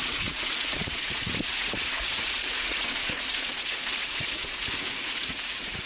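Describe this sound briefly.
Mountain bike tyres rolling over dry fallen leaves on forest singletrack, a steady crackling rustle, with frequent irregular low knocks and thumps from the bike jolting over bumps and the hand-held camcorder being jostled.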